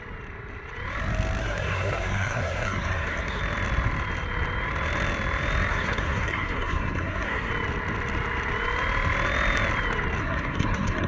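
Brushless electric motor and propeller of a Great Planes Eagle 580 RC plane (RimFire 42-50-100 outrunner) running at part throttle: a steady whine that wavers in pitch. It starts low and comes up about a second in.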